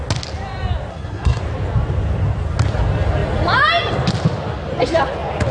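Beach volleyball rally: sharp slaps of hands on the ball, first the serve and then a pass and a set roughly a second apart, with more hits near the end. A player's rising shout comes about three and a half seconds in.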